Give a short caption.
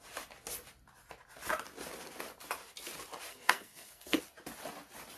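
Unpacking a boxed appliance: cardboard and plastic wrapping rustling and crinkling.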